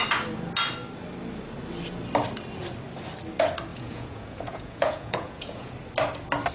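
A spoon knocking and scraping against a cooking pot of thick custard: a run of sharp clinks and knocks about a second apart, coming closer together near the end.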